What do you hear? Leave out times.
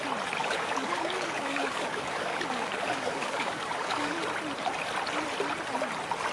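Steady running water, like a babbling stream, with a dense trickling texture that never breaks.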